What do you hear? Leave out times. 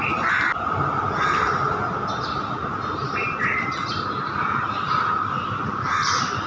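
Crows cawing and small birds chirping in the background, as scattered short calls throughout, over a steady high-pitched hum.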